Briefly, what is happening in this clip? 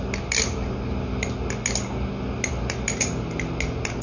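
Balisong (butterfly knife) flipping.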